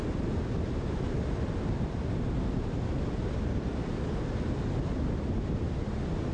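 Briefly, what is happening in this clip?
Steady rush of wind and road noise from a moving car, heard through the camera's microphone with wind buffeting it.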